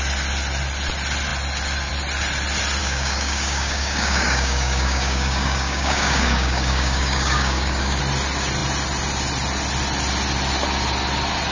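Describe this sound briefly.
Zetor 9641 turbo tractor's diesel engine running steadily under load while it drives an FAE mulcher head that shreds brush.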